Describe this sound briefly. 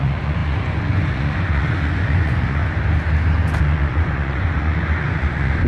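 Steady low rumble and hiss of distant road traffic.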